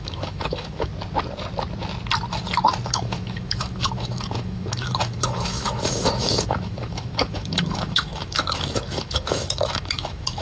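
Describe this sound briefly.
A person chewing and biting into crispy, chewy braised pork, with irregular crunches and wet mouth clicks.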